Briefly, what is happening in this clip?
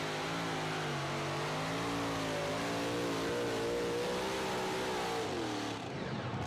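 Four NoHemi pulling tractor's alcohol-fuelled, supercharged V8 Hemi engines under full power on a pull. After a heavy low rumble.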